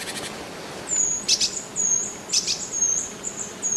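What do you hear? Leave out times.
Small forest songbirds calling.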